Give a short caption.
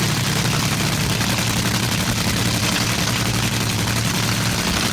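AA/Fuel front-engine dragsters' supercharged nitro-burning V8 engines idling steadily at the starting line.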